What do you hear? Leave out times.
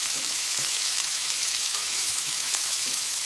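Steak and mushrooms sizzling in a steel frying pan on a wood-burning stove, with fat spitting in frequent sharp pops.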